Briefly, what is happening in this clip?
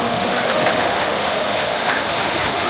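Small outboard motor on an inflatable dinghy running steadily as the dinghy motors away.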